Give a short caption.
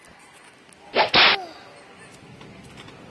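Sharp thumps and knocks on a plastic ride-on toy car, a Little Tikes Cozy Coupe, as a small child drives and handles it.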